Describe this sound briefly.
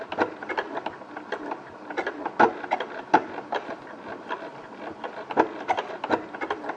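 Janome DC4030 sewing machine stitching slowly on an overcast stitch.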